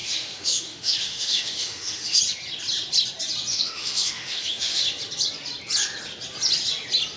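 A flock of many birds calling at once: a dense, continuous chatter of short, high chirps and squawks overlapping without pause.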